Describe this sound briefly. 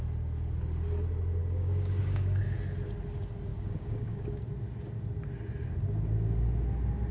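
Car engine and tyre rumble heard from inside the cabin as the car drives slowly. It swells a few times as the car picks up speed.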